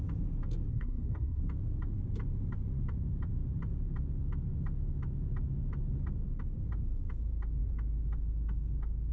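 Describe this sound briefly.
Inside the cab of a 2019 Mercedes-Benz Actros lorry on the move: a steady low engine and road drone.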